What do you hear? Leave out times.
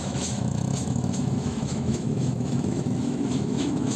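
Road traffic: motor vehicles going by on the street with a steady low engine hum.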